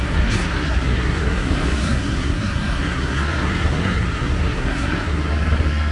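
Steady road-traffic rumble of a busy city street, with a few faint ticks.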